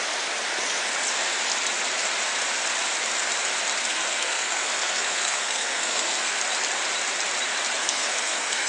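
Steady rain falling: a dense, even hiss with many small drop ticks running through it.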